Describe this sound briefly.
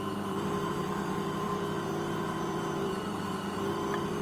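Ankarsrum 6230 stand mixer running steadily at constant speed, its motor turning the bowl as it kneads bread dough.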